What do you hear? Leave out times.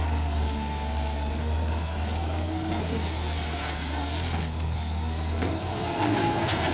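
Samsung hydraulic excavator's diesel engine running steadily under load as it digs soil.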